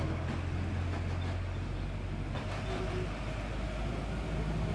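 Bus engine running with a low, steady drone, heard from on board as the bus rolls slowly; a second, higher note joins near the end.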